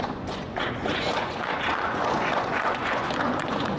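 Spectators clapping and calling out encouragement during a grappling match. The clapping and shouting swell about half a second in.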